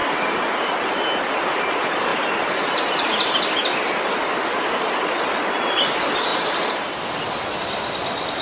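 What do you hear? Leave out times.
Steady rushing of a mountain stream.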